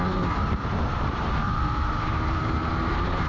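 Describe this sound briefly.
Yamaha MT-15's 155 cc single-cylinder engine accelerating through the gears.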